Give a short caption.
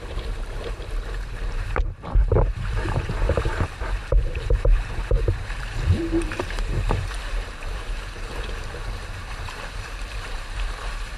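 Wind buffeting the microphone over water rushing and splashing along the rotomolded polyethylene hulls of a Hobie Tandem Island trimaran sailing in gusty wind.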